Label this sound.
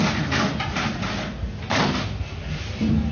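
handling noise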